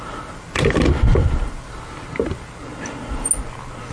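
A cluster of knocks and clicks from a small handheld LED panel light being moved and set by hand, loudest about a second in, followed by a few light ticks.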